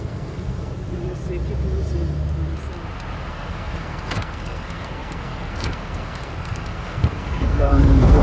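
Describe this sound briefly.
Car cabin noise while riding through city traffic: a steady low engine and road rumble with faint voices.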